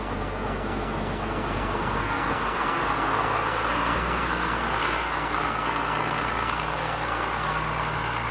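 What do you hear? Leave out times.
John Deere 4755 tractor's six-cylinder diesel engine running steadily.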